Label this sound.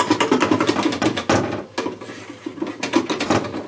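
running water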